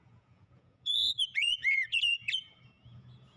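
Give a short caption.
Oriental magpie-robin singing.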